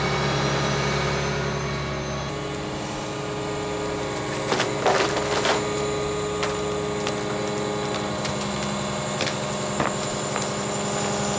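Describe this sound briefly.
Volvo excavator's diesel engine and hydraulics running steadily, heard from inside the cab, with a few sharp snaps of wood as the bucket pushes over a tree.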